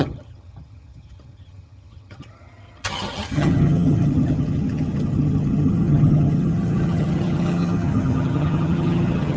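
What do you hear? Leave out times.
Dodge Viper V10 engine starting. After a couple of sharp clicks.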